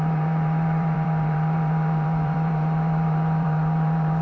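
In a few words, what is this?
outboard motor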